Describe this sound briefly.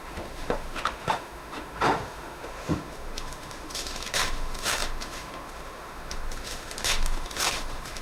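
Foil wrappers of 2017-18 Panini NBA Hoops card packs being handled and torn open, crinkling, with irregular sharp crackles. A faint steady tone sits underneath.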